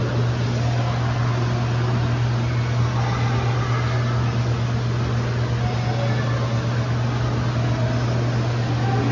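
Steady low mechanical hum, with a faint murmur of distant voices over it.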